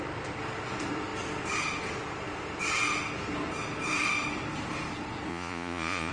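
Inside an MTR M-Train electric multiple-unit car running between stations: a steady rumble of wheels and running gear with a low hum. From about a second in, four short high-pitched squeals from the wheels.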